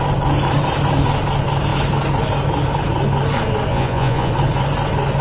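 Steady low hum, with faint rubbing of a steel ladle pressing tamarind and jaggery pulp through a steel mesh strainer.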